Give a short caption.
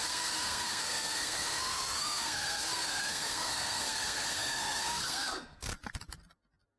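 Small FPV quadcopter's brushless motors and propellers whining steadily, the pitch wavering as the throttle changes.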